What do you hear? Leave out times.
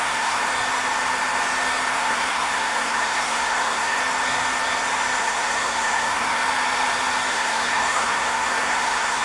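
Handheld hair dryer running loud and steady: a rush of air with a constant hum and a high whine on top.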